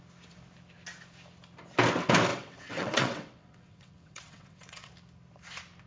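A few loud clunks and rattles of hard objects being handled, bunched between about one and a half and three seconds in, with light clicks before and after over a faint steady hum.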